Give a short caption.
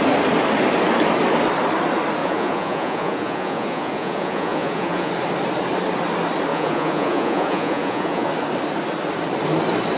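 Crickets chirring in a steady high-pitched trill.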